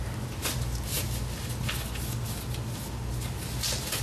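Disposable gloves being peeled off the hands: a few faint, short rustles and snaps of thin glove material, the sharpest just before the end, over a steady low room hum.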